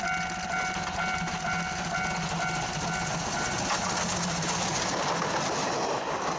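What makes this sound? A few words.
steam locomotive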